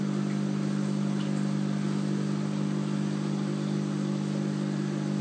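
Aquarium equipment running with a steady low hum, unchanging throughout.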